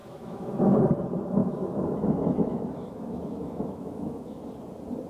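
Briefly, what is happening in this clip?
Thunder.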